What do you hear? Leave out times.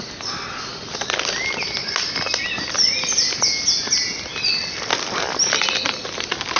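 Birds singing, with repeated high trilled phrases over steady outdoor ambience, while plastic food bags are crinkled and rustled in several short bursts.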